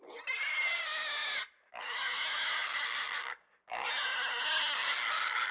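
Pig squealing: three long, loud, high-pitched squeals in a row, separated by short breaks.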